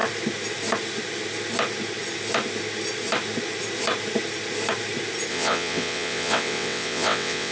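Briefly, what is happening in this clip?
Kitchen knife chopping a carrot into chunks on a cutting board.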